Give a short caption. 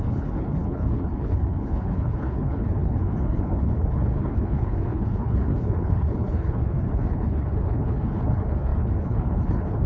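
A car driving along at a steady pace: a constant low rumble of engine and tyre road noise.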